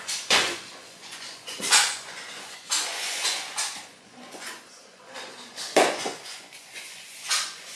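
Spatula scraping and tapping in a mixing bowl as flour and sugar are lightly stirred, with a string of sharp knocks and clatter of utensils and containers; the loudest knocks come about two and six seconds in.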